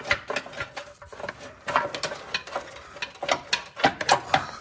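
Aluminium oil pan of a BMW E46 330Ci clanking and scraping against metal as it is worked out from under the engine, a rapid, irregular run of knocks and clicks.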